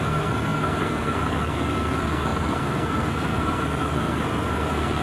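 Steady in-flight drone of a piston aircraft engine and propeller: an even low rumble with a constant thin whine above it.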